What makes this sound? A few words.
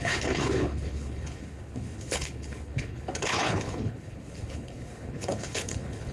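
shovel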